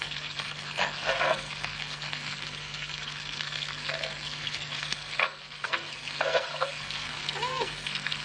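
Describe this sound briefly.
Beef strips sizzling in hot oil in a frying pan, a steady frying hiss.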